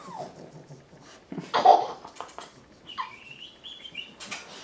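Brief, scattered vocal sounds from a baby and a pug: a short voice-like burst about one and a half seconds in, then a thin, high squeal a second later, and a click near the end.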